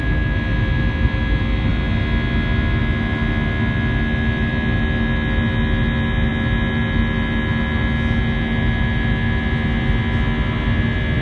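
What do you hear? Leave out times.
Airbus A320 jet engines heard in the cabin during the climb after takeoff: a steady drone with a low rumble and many held tones above it, the engines' buzz.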